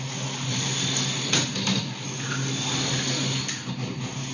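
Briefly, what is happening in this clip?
Motor-driven knitting machine carriage travelling along the needle bed.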